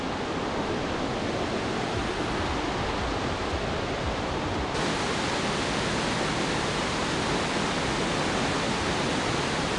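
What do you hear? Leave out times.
Steady rushing roar of Burney Falls, a tall waterfall pouring into a gorge. Its loudness jumps up and down suddenly a few times.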